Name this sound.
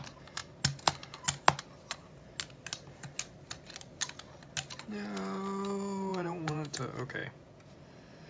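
brayer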